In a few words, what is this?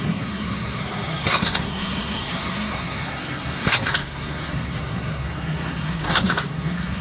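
candy machine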